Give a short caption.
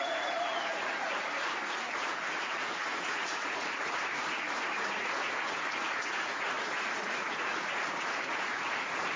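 A group of people applauding steadily.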